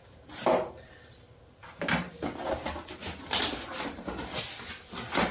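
Cardboard box being opened by hand. A sharp knock comes about half a second in, then flaps and packing scrape and rustle, with another sharp knock near the end.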